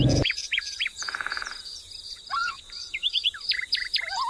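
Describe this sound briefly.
Songbirds calling with short whistled phrases that slide up and down in pitch, over a steady high insect-like trill.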